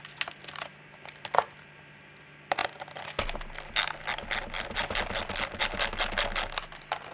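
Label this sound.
ratchet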